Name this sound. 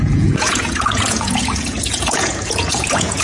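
wet mix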